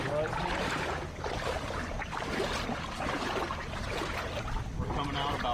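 Wind buffeting the microphone over small waves lapping against a small boat's hull, a steady low rumble with watery splashing.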